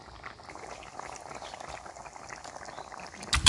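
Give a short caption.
Cashew curry simmering faintly in an earthenware pot.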